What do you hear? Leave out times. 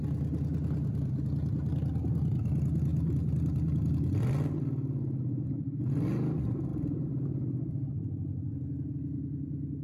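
Gen3 Ford 5.0 Coyote V8 cold-starting on a test stand and running at a steady fast idle.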